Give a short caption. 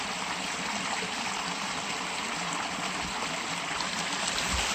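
Water spilling over a small concrete weir into a pool.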